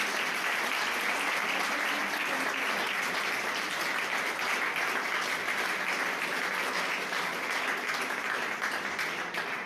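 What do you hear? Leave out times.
Audience applauding.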